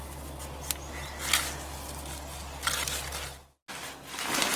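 Garlic chive flower stalks snapping with light rustling of leaves as the flower heads are picked by hand, a few sharp ticks over a steady low hum. After a short silent gap just before four seconds, a woven plastic sack crinkles and rustles as it is handled, louder than the picking.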